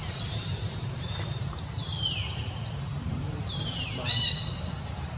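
High-pitched animal calls: two short calls sliding down in pitch, then a louder, harsher call about four seconds in, over a steady low rumble.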